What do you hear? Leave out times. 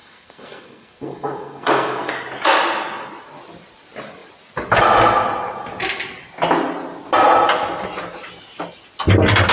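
Transporta passenger lift doors being worked: a run of clunks and rattles.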